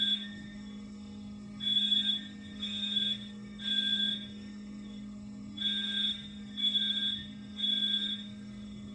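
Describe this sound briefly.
Edwards EST Integrity fire alarm sounding the temporal-three evacuation signal.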